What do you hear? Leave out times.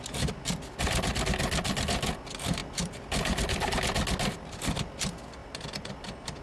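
1937 Remington Rand Deluxe Noiseless manual typewriter being typed on.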